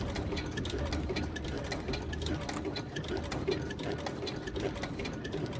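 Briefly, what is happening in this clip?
A small machine running with a rapid, steady clatter over a low hum.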